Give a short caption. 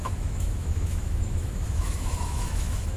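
Fishing reel being cranked, a scratchy rasping with scattered clicks, as a hooked fish is reeled in on a hard-bent rod.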